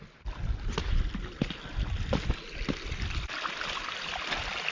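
Footsteps on a rocky gravel trail, a step about every two-thirds of a second, with wind rumbling on the microphone; from about three and a half seconds in, the steady rushing hiss of a mountain stream.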